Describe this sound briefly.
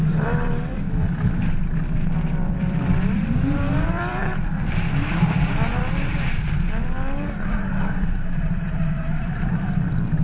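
Engine of a Nissan Laurel C35 drift car under hard driving, revving up and falling back again and again as the throttle is worked through the corners. A heavy steady rush of wind and road noise sits under it, heard from a camera outside the car's window.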